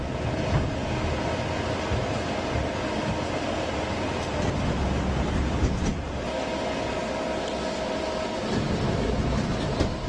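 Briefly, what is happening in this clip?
Tram car running along its track, heard from inside the car: a steady rumble of steel wheels on rails with scattered clicks and knocks and a steady whine.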